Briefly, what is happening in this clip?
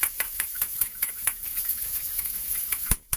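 Diced potato sizzling in hot oil in a steel wok, stir-fried with a metal spatula that scrapes and clicks against the wok.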